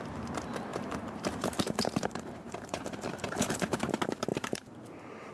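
A fast, irregular run of clattering knocks and clicks, loudest about two seconds in and again around four seconds, stopping abruptly near the end.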